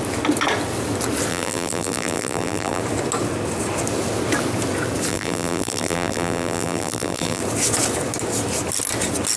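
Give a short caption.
Hand ratchet clicking as it runs in the bolt that holds the power steering pressure hoses to the steering rack.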